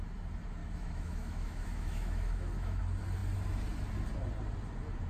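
Streetcar interior heard from behind the driver's cab: a steady low hum with road traffic noise, swelling a little in the middle.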